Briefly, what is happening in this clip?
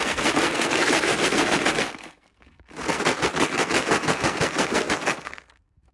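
Plastic jug filled with rocks being shaken hard.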